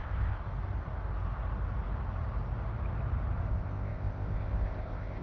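Steady noise of highway traffic: a continuous low rumble and hiss of passing vehicles, with no distinct events.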